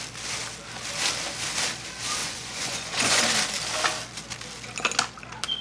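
Thin plastic grocery bag rustling and crinkling as it is handled, in uneven swells, with a few sharp clicks near the end.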